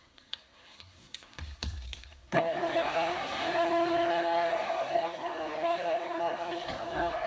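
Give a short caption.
Electric immersion blender running in a plastic pitcher, mixing chocolate milk powder into cold milk.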